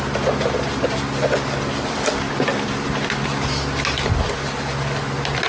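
Scattered light clicks and crackles of a thin plastic milk jug being handled while strips of masking tape are pressed along its seam, over a faint steady hum.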